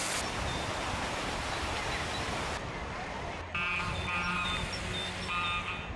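Water spilling over a small stone weir, rushing loudly for the first half-second, then a quieter steady hiss. About three and a half seconds in come three short bursts of duck quacking.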